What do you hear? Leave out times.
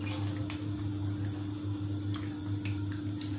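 Banga (palm-nut) soup being stirred with a wooden spoon in a stainless-steel pot: faint liquid sloshing, with a few light clicks of the spoon against the pot, over a steady low hum.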